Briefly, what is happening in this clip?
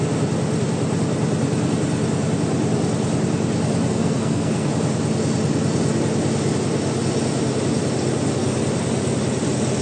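Richpeace multi-head embroidery machine running, its needles stitching in a fast, even, steady rhythm.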